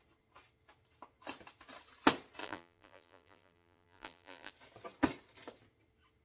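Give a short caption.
A knife cutting and tearing through the white wrapping of a large box, in irregular bursts of sharp scraping and crackling.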